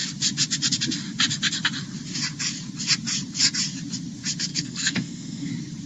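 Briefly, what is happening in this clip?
A Derwent pencil-shaped tool rubbing graphite shading on sketchbook paper in small, quick circles to blend it.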